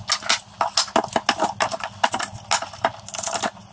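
Irregular clicks and knocks of wood and plastic as a wooden block and a one-handed bar clamp are set in place inside a wooden table frame, with a quick cluster of clicks about three and a half seconds in.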